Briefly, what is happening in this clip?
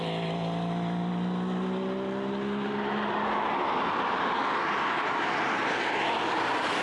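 Porsche Cayman GT4's flat-six engine revving hard under acceleration. The pitch climbs and drops back several times as it shifts up, with bursts of rushing noise as the car sweeps past at speed.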